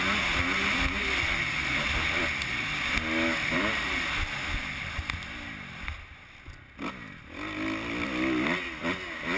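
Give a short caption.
2011 Kawasaki KX250F four-stroke single-cylinder motocross engine heard from the rider's helmet camera.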